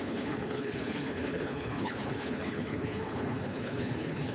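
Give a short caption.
Double-stack intermodal freight train's loaded well cars rolling past: a loud, steady rumble of steel wheels on rail.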